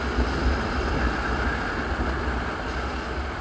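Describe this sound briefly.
Kawasaki Versys 650's parallel-twin engine running while riding, under heavy wind buffeting on the camera microphone.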